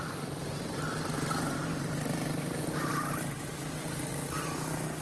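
Several quarter-midget race cars with single-cylinder Briggs & Stratton Animal engines running at racing speed around a small oval. Their engines swell louder about four times as cars go past.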